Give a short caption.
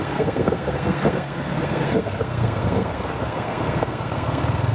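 Motorcycle engine running at a steady riding pace, heard from the rider's seat, with road and wind noise; the engine note eases off briefly a few times.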